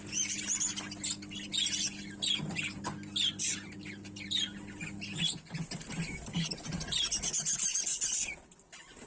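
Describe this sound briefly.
A flock of budgerigars chattering: a dense run of short, high chirps and warbles.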